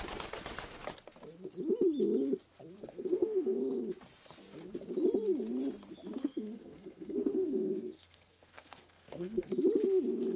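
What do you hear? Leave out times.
A flock of pigeons cooing.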